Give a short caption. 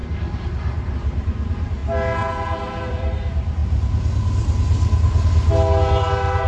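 Union Pacific GE AC44CW diesel locomotive sounding its multi-note air horn in a series of long and short blasts, six in all, as a grade-crossing warning.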